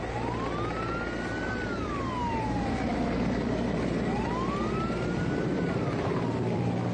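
Emergency vehicle siren wailing, making two slow rise-and-fall sweeps in pitch about four seconds apart, over the steady low noise of a vehicle engine.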